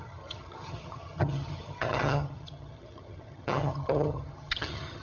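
Hollow knocks and clunks of plastic washing-machine parts being handled in the wash tub as the pulsator is taken off, about six in two short clusters.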